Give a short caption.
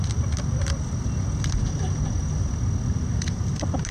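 Bantam roosters pecking at a hanging red cabbage, with short sharp pecking clicks scattered throughout.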